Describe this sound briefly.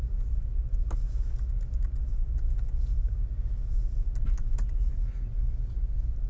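Scattered clicks of computer keyboard keys being typed, over a loud, steady low rumble.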